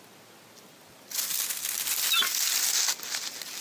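Dry leaf litter crackling and rustling as it is disturbed. It starts suddenly about a second in, an uneven run of crisp crackles, and drops away near the end.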